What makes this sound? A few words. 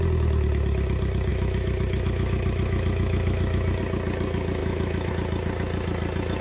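diesel engine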